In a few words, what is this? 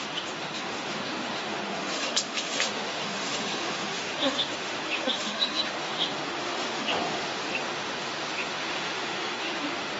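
bird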